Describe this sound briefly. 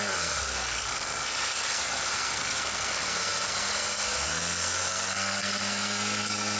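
Small gasoline engine of a power screed running fast and steady, over a background of general machinery noise.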